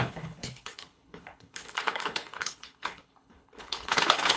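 Stiff clear plastic packaging tray crackling and clicking as an action figure is pried out of it: an irregular run of small clicks with short pauses, busiest and loudest near the end.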